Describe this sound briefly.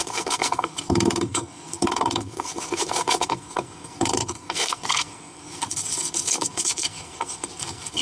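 Hand float and wooden screed stick scraping and packing gritty sand-and-cement deck mud around a shower drain: irregular rasping strokes with a few louder, sharper ones.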